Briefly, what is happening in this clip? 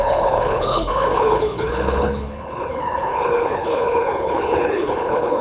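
Mantled howler monkeys howling.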